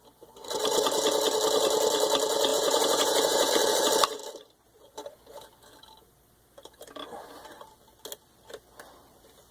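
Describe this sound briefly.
1950 Singer 221-1 Featherweight sewing machine running at speed, stitching through four layers of denim.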